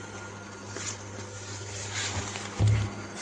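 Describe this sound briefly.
Handling sounds in the stainless steel drum of a front-load washing machine.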